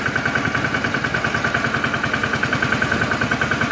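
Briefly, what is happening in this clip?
Farm tractor's diesel engine running steadily while driving, its rapid even firing pulses heard close up from the driver's seat.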